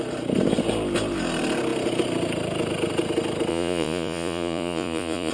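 KTM 200 EXC two-stroke dirt bike engine running at idle, with a short rev about half a second in whose pitch then falls away.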